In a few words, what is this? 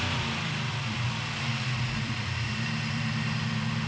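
car engine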